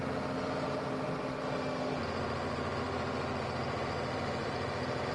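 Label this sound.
stone crusher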